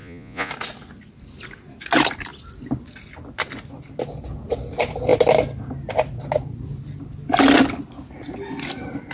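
Plastic toy vehicles being picked up and handled on brick paving: scattered light clicks and knocks, with a louder rustling burst near the end.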